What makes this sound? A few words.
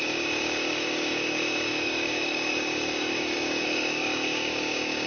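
air compressor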